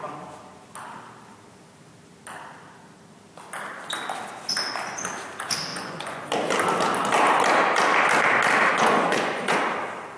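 Table tennis ball clicking off paddles and table during a doubles rally, a few single strokes and then a quick run of strokes. From about six and a half seconds in comes a louder, denser stretch of noise with voices, fading near the end.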